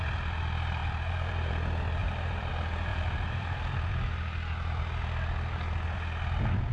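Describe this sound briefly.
Diesel tractor engine running steadily, a low even hum.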